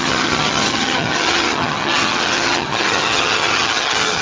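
Engine of a tube-frame trial truck revving hard under heavy throttle as it churns through deep mud, easing off briefly three times in the first three seconds before pulling hard again.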